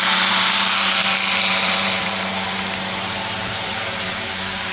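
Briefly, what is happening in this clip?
Powered parachute's engine and propeller running.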